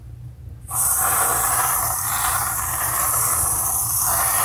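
Aerosol can of whipped topping spraying out whipped cream: a steady hiss that starts about a second in.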